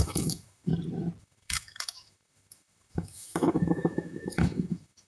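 Small plastic clicks and light rustling as a head torch's housing and circuit board are handled and taken apart by hand: a few separate clicks, with a short stretch of rustling in the second half.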